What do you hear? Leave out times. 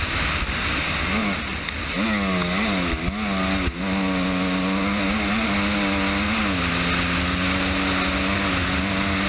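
Honda CRF250R single-cylinder four-stroke dirt bike engine running hard under throttle, its pitch held steady for long stretches and dipping briefly now and then as the throttle is eased and gears change, over a loud rush of wind.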